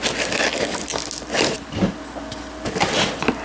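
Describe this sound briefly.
Folding knife slicing and scraping through packing tape on a cardboard shipping box, with the tape and cardboard tearing and crinkling and many sharp clicks as the flaps are pulled open and the contents handled.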